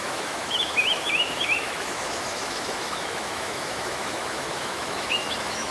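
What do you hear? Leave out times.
Steady rain falling on foliage, an even hiss throughout.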